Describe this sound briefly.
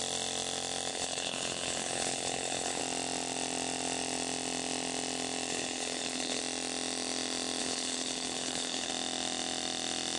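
Brown CO2 engine, a small carbon-dioxide-powered model-aircraft motor, running steadily and spinning its propeller on its first test run after restoration.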